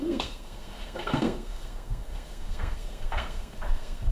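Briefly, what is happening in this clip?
Footsteps and a door being opened: scattered soft thumps and knocks.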